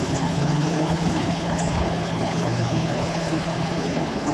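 Diesel multiple unit's underfloor diesel engines running with a steady low drone as the train pulls away, the drone dropping off about four seconds in.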